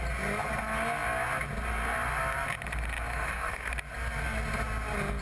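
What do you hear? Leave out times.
BMW Compact rally car's engine heard from inside the cabin at full stage pace, revving up and down through gear changes.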